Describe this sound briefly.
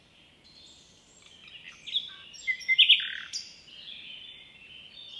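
Common nightingale singing.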